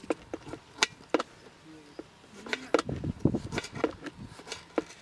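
A knife chopping tomatoes on a plastic cutting board: about ten sharp, unevenly spaced knocks of the blade striking the board, bunched closer together around the middle.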